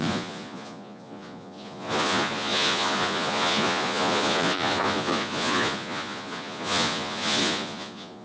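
A fabric travel cover rustling and swishing in uneven bursts as it is pulled and tucked over a sled-mounted ice shelter, busiest from about one and a half seconds in and dying down near the end.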